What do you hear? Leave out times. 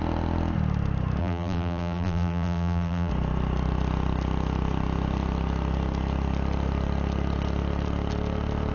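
Honda Super Cub 110's single-cylinder four-stroke engine, fitted with a Kitaco classic down muffler, picked up by a clip-on mic at the rider's waist.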